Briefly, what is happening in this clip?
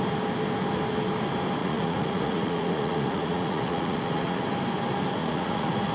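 Jet airliners running on an airport apron: a steady rush with held whining tones.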